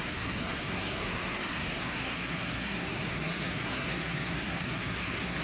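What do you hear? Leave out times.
Steady outdoor background rush picked up by a camcorder microphone.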